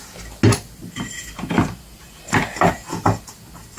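A series of irregular light knocks and clicks as the clock's circuit board and plastic housing are handled and fitted together.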